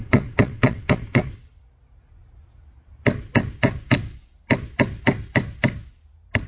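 Claw hammer striking in quick runs of blows, about four a second, pausing for about a second and a half around one and a half seconds in before starting again.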